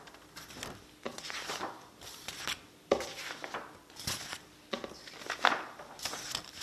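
Sheets of paper being shuffled and gathered by hand, a string of short, irregular crinkly rustles.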